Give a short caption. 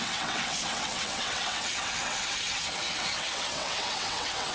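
Compressed-air solvent spray gun hissing steadily as it blasts solvent and air over an alloy wheel and its lug nuts to strip off an oily film.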